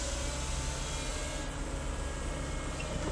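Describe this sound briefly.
Volvo EC140BLC excavator's four-cylinder diesel engine running steadily.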